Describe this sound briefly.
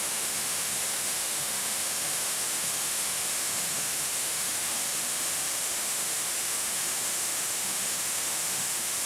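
Waterfall: a steady rush of water falling and splashing over rock.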